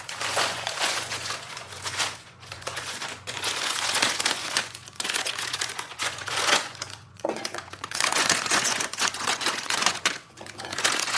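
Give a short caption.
Plastic biscuit wrapper crinkling loudly as it is opened and handled.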